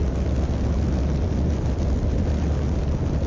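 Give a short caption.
Steady wind rush on the camera microphone over the running of a 2018 Honda Africa Twin DCT motorcycle riding at speed, a constant deep rumble with no gear changes or breaks.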